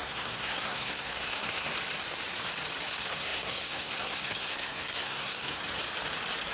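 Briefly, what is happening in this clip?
Heavy rain mixed with hail falling on a street and trees.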